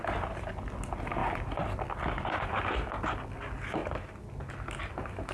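Paperboard fast-food box being opened by hand: soft scraping and rustling with scattered light clicks of the card flaps, plus crinkling of the paper wrapper around the fried chicken.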